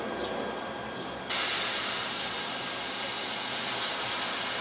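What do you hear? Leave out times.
A steady rushing noise.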